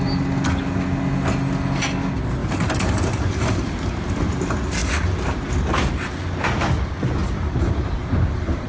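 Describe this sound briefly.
Garbage truck engine running with its hydraulic rear bin lifter raising and tipping a wheelie bin of plastic bottles.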